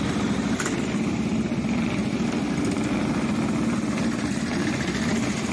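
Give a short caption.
A pre-war vehicle's engine running steadily at an even speed, loud throughout.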